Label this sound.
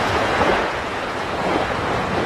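ocean waves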